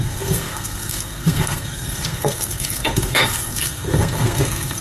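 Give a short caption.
A hand squeezing and kneading a moist mix of boiled red lentils, onion, egg and breadcrumbs in a glass bowl: soft, irregular squelching and rustling.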